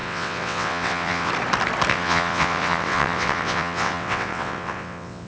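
Audience applauding: the clapping swells to a peak and then fades out about four and a half seconds in.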